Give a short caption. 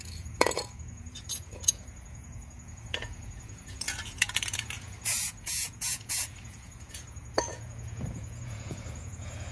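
Aerosol spray paint can spraying.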